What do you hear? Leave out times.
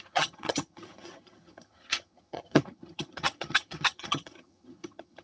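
Hands working on the foam tail of an RC model airplane, fumbling to line up a small screw: irregular small clicks, taps and scratches.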